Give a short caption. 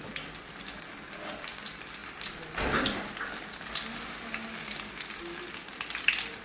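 Hot oil sizzling and crackling as battered banana fritters deep-fry in a wok, with a fresh batter-coated piece lowered into the oil.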